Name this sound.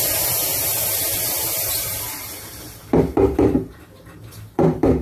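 steam wand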